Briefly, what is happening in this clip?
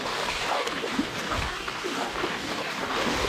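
Shallow creek water sloshing and splashing: a steady rough wash of noise broken by many small irregular splashes.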